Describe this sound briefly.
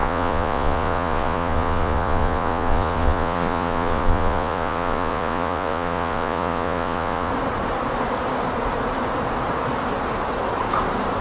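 Honeybees buzzing steadily as they fly around the hives, out on winter cleansing flights.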